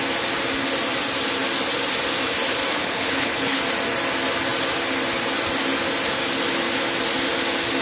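CNC plasma cutter torch cutting 1.6 mm galvanised steel sheet: a steady hiss of the plasma arc and its air jet, with a faint steady hum underneath.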